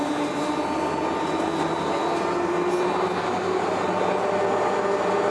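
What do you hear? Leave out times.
JR 201 series electric train pulling away and accelerating. The traction motor tone rises steadily in pitch and gets louder as it gathers speed, over steady higher whines from the thyristor chopper control.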